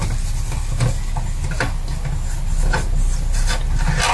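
Screwdriver backing out the circuit-board screws of a 1980s MB Bigtrak's plastic chassis: faint scattered ticks and scrapes, with a couple of louder clicks near the end.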